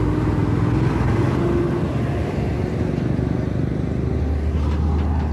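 A Volvo dump truck's diesel engine and tyres passing close by on a rough road, loudest about a second in, then easing off as it drives away.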